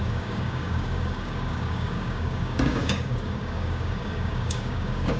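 Sauce simmering in a saucepan on a gas hob, with a steady low hum underneath. Tongs knock against the pan a couple of times about two and a half seconds in and again near the end.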